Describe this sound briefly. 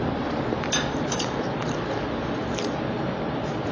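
A metal fork clinks against a plate a few times in short sharp ticks as food is picked up. Steady background noise runs underneath.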